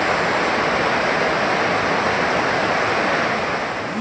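Fast river current rushing over rocks: a steady, even rush of white water. Near the end a person makes a brief vocal sound.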